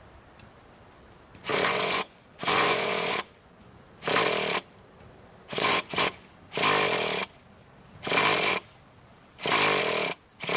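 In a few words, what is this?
electric starter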